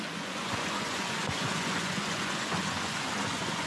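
A mountain stream running over rocks: a steady rush of water, with one faint click about one and a half seconds in.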